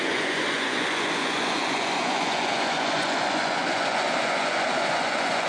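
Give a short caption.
Small waterfall cascading over rock ledges into a creek pool.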